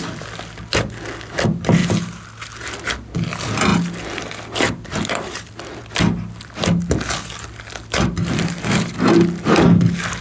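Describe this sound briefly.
Glossy slime mixed with foam beads being kneaded, stretched and pressed by hand, giving many irregular small clicks and crackles with sticky squishing.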